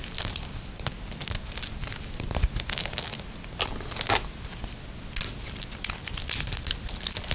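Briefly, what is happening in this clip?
Dry soap chunks and flakes crumbled and crushed between the fingers: a dense, irregular run of crisp crackles and crunches, with the loose pieces rustling.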